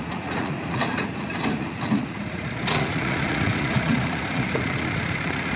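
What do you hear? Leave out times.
Diesel engines of Kobelco hydraulic excavators running steadily under load while digging dredged mud and soil.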